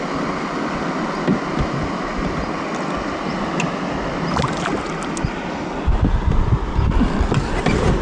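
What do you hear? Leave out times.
Steady rush of flowing river water.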